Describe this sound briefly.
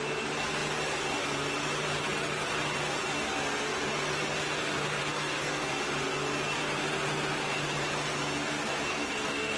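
Hoover Tempo WidePath upright vacuum cleaner running steadily while pushed back and forth over carpet, sucking up shredded paper, with a thin steady high whine over the rush of its motor and air.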